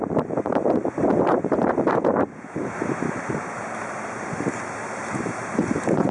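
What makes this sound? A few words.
wind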